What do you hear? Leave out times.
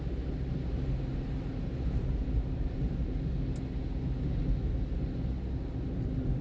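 Car driving on a wet road, heard from inside the cabin: a steady low engine hum with tyre noise, and a few faint clicks.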